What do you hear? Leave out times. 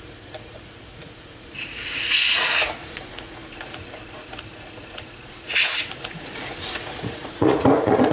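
Aerosol contact cleaner sprayed into sticky potentiometers and a switch.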